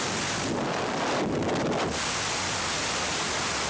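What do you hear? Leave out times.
Loud, steady rush of freefall wind over a camera microphone during a skydive, with brief dips in the hiss a few times.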